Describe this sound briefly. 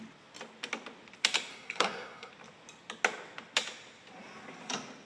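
Irregular sharp clicks and light knocks from a badminton stringing machine's clamps and tension head as a racket is strung by hand.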